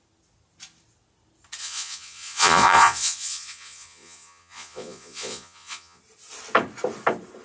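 Wooden boards knocking and scraping against one another as planks are shifted in a stacked lumber pile: a loud clatter about two seconds in, then a few lighter knocks near the end.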